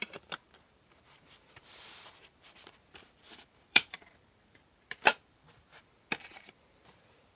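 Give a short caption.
Plastic DVD case being handled and opened: scattered clicks, taps and short rustles of the case and its disc trays.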